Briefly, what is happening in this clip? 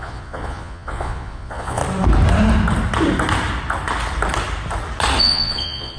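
Table tennis rallies: the plastic ball clicking back and forth off paddles and table in quick, irregular exchanges, with voices between points.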